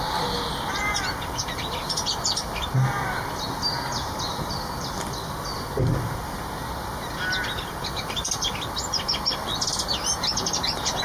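Small songbirds singing in two bouts of quick, high twittering notes, with a single loud low thump about halfway through.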